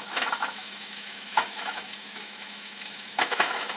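Sliced hot link sausage, onions and mushrooms sizzling in butter in a cast-iron skillet, with a slotted spatula scraping and knocking against the pan a few times as they are stirred.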